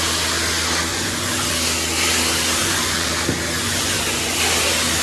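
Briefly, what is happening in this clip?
Hot-water carpet extraction wand spraying and vacuuming carpet: a steady suction hiss over a low machine hum.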